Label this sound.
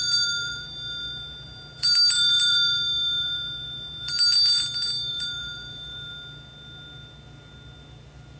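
altar bell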